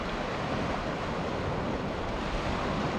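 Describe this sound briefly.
Sea waves washing onto a sandy beach.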